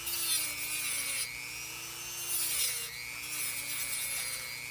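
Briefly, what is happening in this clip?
Dremel variable-speed rotary tool with a thin cutoff wheel grinding down a white plastic part. The motor's whine sags in pitch each time the wheel bites into the plastic and climbs back when it is eased off, many times over, with a rasping grind on top.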